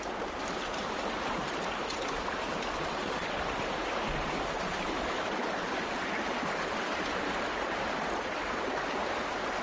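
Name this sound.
river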